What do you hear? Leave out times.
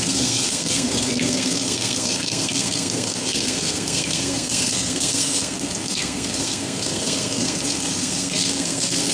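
Kitchen tap running steadily into a sink with splashing, as raw chicken thighs are washed under it.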